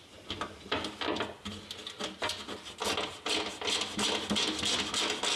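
A hand tool scraping metal in short repeated strokes, irregular at first and then about four a second, reaming out a bolt hole in the table's backing plate.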